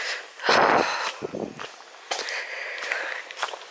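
Footsteps on a rough, stony woodland track, irregular and uneven, with one louder brief rush of noise just under a second in.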